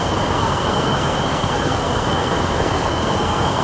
Mijas, Prowincja Malaga, Hiszpania - Night in Mijas
Late night in Mijas, with crickets and nearby highway as the leads. Recorded with Zoom H2n.